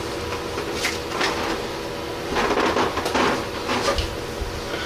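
Room tone with a faint steady hum, broken by a few short soft rustling and knocking noises, loudest in a cluster about halfway through.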